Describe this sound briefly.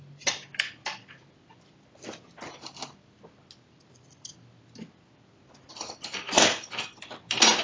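Irregular clicks, clacks and knocks of hard plastic and metal parts being handled, as a copier's fixing assembly and hand tools are worked with by hand.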